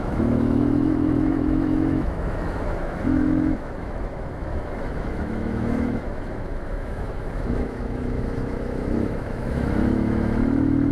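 Hero XPulse 200 4V's single-cylinder engine running as the motorcycle is ridden. The engine note swells and falls with the throttle several times, with a rising rev near the end.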